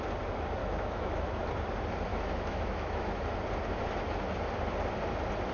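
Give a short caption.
Steady rumbling background noise with a low hum, unchanging throughout.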